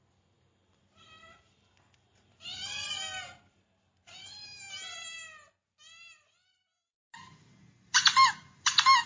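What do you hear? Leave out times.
Cats meowing: a few short high-pitched mews.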